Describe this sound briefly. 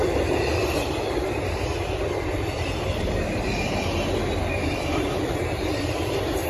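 Cars of a double-stack intermodal freight train rolling past at close range: a steady rumble of steel wheels on the rails.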